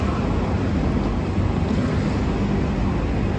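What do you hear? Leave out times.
Steady outdoor rumble of road traffic and airport ambience, heaviest in the low range, with no single event standing out.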